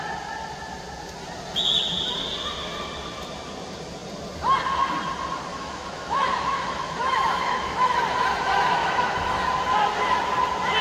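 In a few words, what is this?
announcer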